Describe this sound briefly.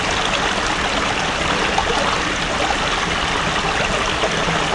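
A shallow stream running steadily over rocks, an even, unbroken sound of flowing water.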